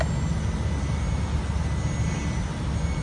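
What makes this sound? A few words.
background noise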